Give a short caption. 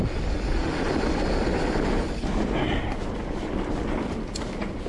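Mountain bike riding down a dirt downhill trail: a steady rumble of tyres rolling and the bike rattling over rough ground, with wind on the microphone.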